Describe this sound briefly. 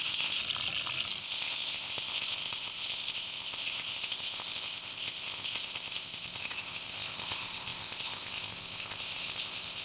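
Chicken pieces frying in oil in a metal pan over a wood fire.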